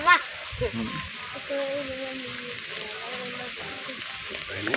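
Ram ribs sizzling on a hot perforated metal grill plate: a steady hiss with scattered small crackles.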